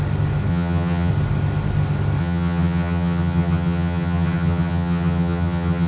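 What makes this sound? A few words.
rumble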